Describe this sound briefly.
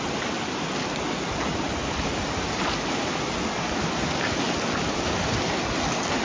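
Steady rush of a fast river pouring in white-water rapids past a low concrete causeway.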